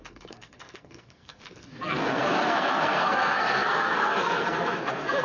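Computer keyboard typing, quick light clicks for about two seconds, then a studio audience laughing for the rest.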